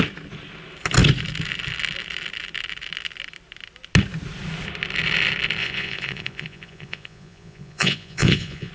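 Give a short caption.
Aerial fireworks going off: about ten sharp, loud bangs at irregular intervals, some in quick pairs, with a hissing trail after several of them.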